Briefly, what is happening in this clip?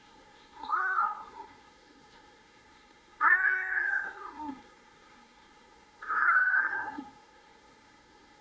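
Ginger tabby cat meowing repeatedly, begging for food at the table.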